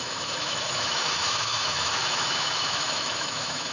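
3D-printed PLA Formula One-style gearbox running, driven by a 55-turn 540 electric motor through helical drive gears: a steady mechanical whir of spinning gears with a whine, growing louder about halfway through and easing again, then cutting off suddenly at the end.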